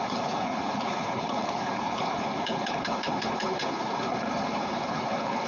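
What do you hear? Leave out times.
A steady roar of background noise.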